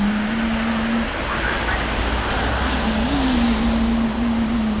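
A vehicle moving over a rain-soaked road: a steady hiss of tyres and water with a low hum that wavers in pitch and rises briefly about three seconds in.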